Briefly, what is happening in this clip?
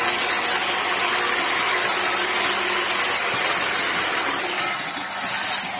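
Automatic aerosol-cap assembly machine running: a steady mechanical din with a strong hiss and a faint hum.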